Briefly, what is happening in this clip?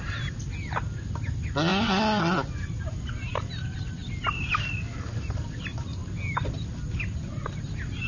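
Chickens clucking while feeding.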